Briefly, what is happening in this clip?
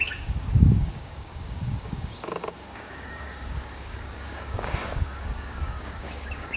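Stripe-throated bulbul calling: short chirping phrases.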